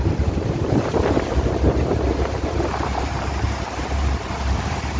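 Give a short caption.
Wind buffeting a phone microphone on the open deck of a motorboat running fast through choppy water, over a steady rush of water from the churning wake and the hull on the waves.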